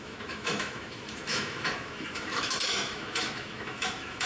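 Electrical wires being pulled and bent by hand out of a plastic ceiling electrical box: irregular short clicks and scrapes of wire and insulation against the plastic.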